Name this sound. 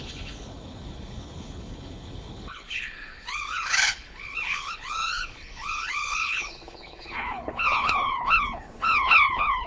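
birds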